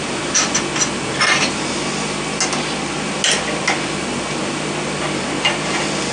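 Scattered faint clicks and taps of steel parts being handled and fitted together on a lathe tool rest assembly, about eight in all, with one sharper click about three and a half seconds in.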